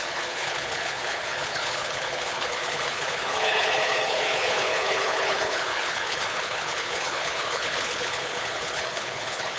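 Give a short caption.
Model train running on the layout track with a steady rumble and clatter of wheels and motor.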